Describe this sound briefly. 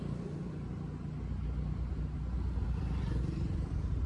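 Motor scooter ride: wind buffeting the microphone over the scooter's engine and passing road traffic.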